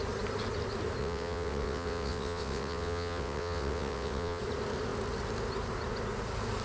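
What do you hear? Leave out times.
Many honeybees buzzing over an opened hive, one steady, even hum.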